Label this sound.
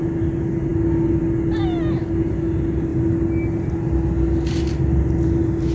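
cat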